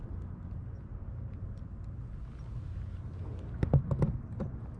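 Steady low outdoor rumble, with a short cluster of clicks and knocks about four seconds in.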